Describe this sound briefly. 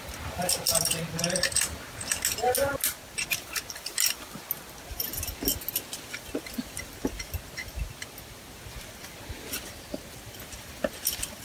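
Metal climbing gear, carabiners and quickdraws, clinking in short irregular clicks while a climber moves up rock.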